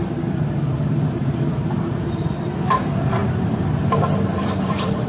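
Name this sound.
frying pan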